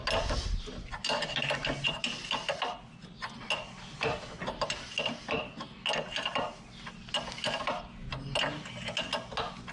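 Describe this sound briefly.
Ratchet clicking in repeated uneven strokes as it cranks the screw of a tractor tire bead-breaker tool, forcing the tire bead off the rim.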